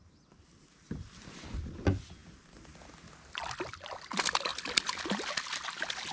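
A few dull thumps on a kayak about half a second in, then a largemouth bass thrashing and splashing at the surface beside the kayak as it is scooped into a landing net. The splashing is loud and crackling.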